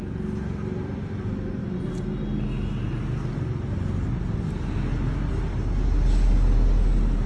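Low background rumble that swells louder about five and a half to six and a half seconds in, then eases off near the end.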